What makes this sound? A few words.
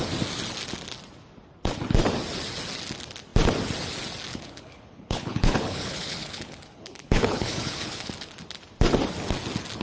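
fireworks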